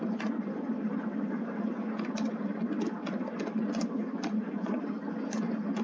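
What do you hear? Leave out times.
Computer keyboard typing: faint, irregular keystrokes as text is entered into a form field.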